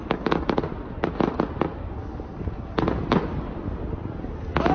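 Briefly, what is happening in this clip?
Fireworks display going off: a rapid, irregular run of sharp cracks and bangs from bursting aerial shells.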